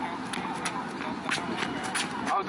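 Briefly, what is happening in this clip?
Tennis rally on an outdoor hard court: irregular sharp knocks of the ball off the rackets and the court, with shoe scuffs and squeaks from players running.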